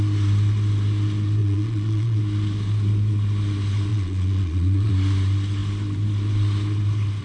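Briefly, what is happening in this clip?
Personal watercraft (jet ski) engine running steadily under way.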